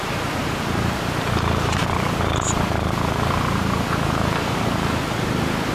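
Domestic cat purring close to the microphone, the purr growing stronger about one and a half seconds in. A few sharp rustles come around one and a half and two and a half seconds in as the cat moves against the camera.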